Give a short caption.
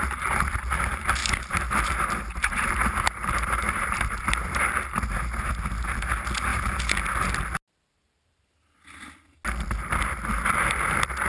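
Wind rushing over a ski-boot-mounted action camera's microphone during a fast downhill run, with the skis scraping and hissing on the snow.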